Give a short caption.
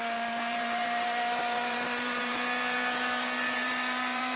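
Acura RSX Type S 2.0-litre four-cylinder engine running hard under race load, heard from inside the stripped, roll-caged cabin.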